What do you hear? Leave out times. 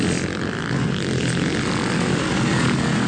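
Several motocross bikes running together on the track, their engines blending into one loud, steady stream of engine noise.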